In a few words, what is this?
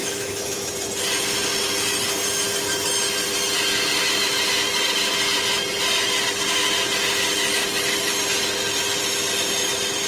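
band saw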